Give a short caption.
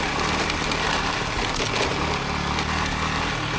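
Yamaha MT-15's single-cylinder four-stroke engine running while riding on a dirt trail, its note rising and falling with the throttle.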